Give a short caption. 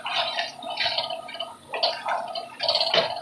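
A wooden spatula stirring thick, creamy paneer curry in a kadai: irregular wet squelching and scraping against the pan.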